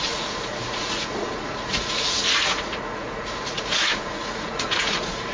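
A rag wet with citrus paint stripper wiped by a gloved hand along a spray-painted wooden rifle stock lying on newspaper: soft rubbing and rustling swishes, the loudest about two, three and a half and four and a half seconds in.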